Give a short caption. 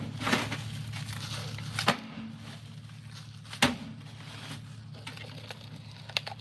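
Bagged ice cubes being handled and broken up. Several sharp knocks, and stretches of cubes rattling and crunching inside crinkling plastic bags, over a steady low hum.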